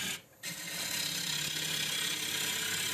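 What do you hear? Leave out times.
Gouge cutting a walnut bowl blank spinning on a wood lathe: a continuous scraping hiss of the cut, broken by short gaps as the tool is lifted and repositioned.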